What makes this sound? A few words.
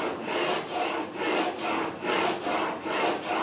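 sharpening stone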